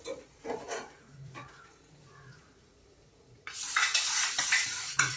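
A metal tempering ladle and a steel pot clink lightly a few times while hot mustard-seed tempering is tipped into sambar. About four seconds in there is a louder stretch of metal scraping and clattering at the pot, lasting over a second.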